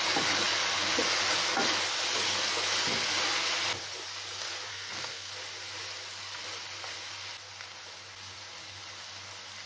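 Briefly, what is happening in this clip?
Chicken and vegetables sizzling steadily in a hot wok as they are stir-fried.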